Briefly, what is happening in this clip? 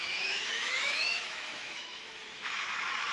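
Losi Promoto-MX RC motorcycle's brushless electric motor whining as the bike is driven, its pitch rising each time it accelerates out of a turn.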